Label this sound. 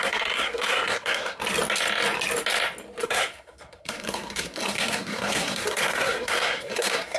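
marble run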